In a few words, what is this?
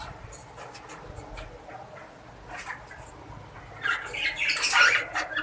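lovebird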